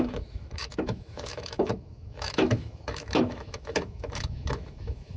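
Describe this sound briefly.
Hand tools and metal parts clinking and knocking during radiator work on a truck, in an uneven string of about ten sharp knocks.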